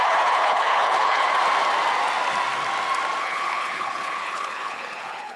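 Live audience applauding, loudest at the start and dying away over several seconds.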